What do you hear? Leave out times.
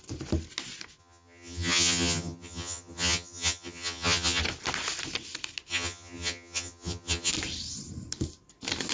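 A sheet of origami colour paper being folded by hand and its creases pressed flat: paper rustling and crinkling in short scratchy bursts with brief pauses, as it is folded across, lengthwise and diagonally and opened out again.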